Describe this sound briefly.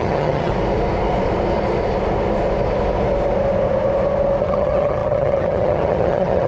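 Subway train running steadily through a tunnel, heard from inside the carriage: a continuous rumble of wheels and motors with a steady hum over it.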